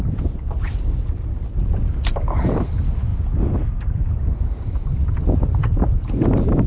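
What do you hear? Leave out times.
Wind rumbling on the microphone of a kayak out on choppy open water, with water slapping against the plastic hull now and then.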